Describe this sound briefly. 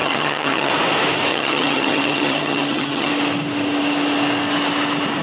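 Jet airliner engines running.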